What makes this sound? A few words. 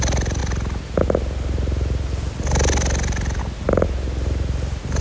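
cat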